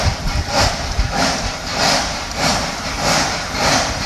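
Ol49 steam locomotive pulling away from a station: slow, even exhaust chuffs, a little under two a second, over a low rumble.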